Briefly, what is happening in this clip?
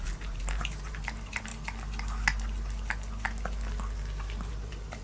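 Pomeranian licking a squeezable paste treat from a tube.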